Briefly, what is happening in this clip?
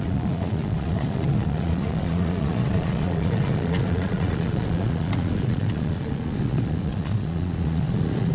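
A motor vehicle engine running steadily.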